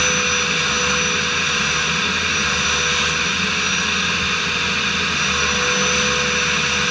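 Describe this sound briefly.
Vacuum cleaner running steadily with a constant whine and rushing air as its hose nozzle sucks debris out of the bolt holes along a rocker panel.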